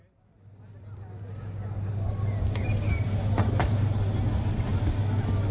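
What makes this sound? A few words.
motor hum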